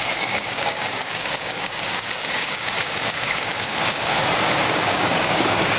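Toy trains running on metal track: a dense, steady clatter of wheels and motors. It grows louder near the end as an American Flyer S gauge train comes out of the tunnel close by.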